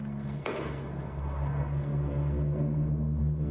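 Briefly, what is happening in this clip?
A steady low engine drone, like a vehicle idling close by.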